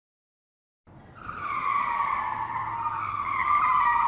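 Pinewood derby cars rolling down an aluminium track: the wheels set up a steady whine that starts about a second in and grows louder as the cars pick up speed.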